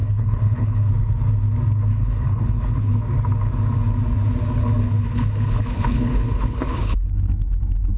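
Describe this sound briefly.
Small steam locomotive running, a loud, steady low rumble with a held hum over it.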